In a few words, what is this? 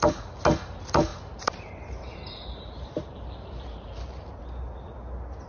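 wood chopping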